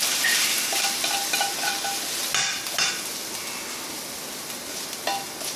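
Butter and hot-pepper-jelly glaze sizzling in a stainless frying pan as chicken wings are lifted out with metal tongs, the tongs clinking against the pan. The sizzle fades after about two and a half seconds, and there are two sharp clinks about half a second apart and another near the end.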